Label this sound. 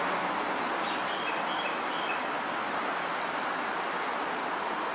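ambient noise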